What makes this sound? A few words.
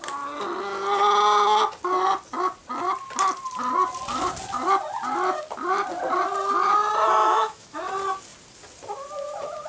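chicken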